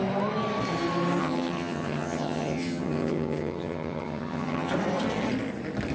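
A pack of rallycross SuperCars racing flat out on a loose-surface straight, engines revving with pitch rising and falling as they close in, over a haze of gravel and tyre noise, with a few sharp cracks.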